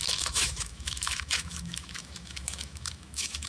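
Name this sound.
slime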